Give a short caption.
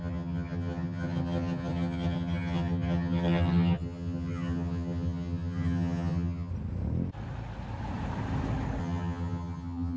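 Classic American V8 cars, a Plymouth Duster 340 and a Ford Thunderbird among them, driving slowly past one after another with their engines running.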